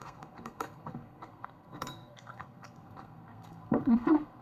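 Close-up chewing of crisp raw salad vegetables (lettuce and cucumber), with many small crunchy clicks. A louder bite and crunch comes about four seconds in.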